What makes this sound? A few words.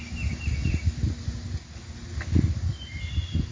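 bird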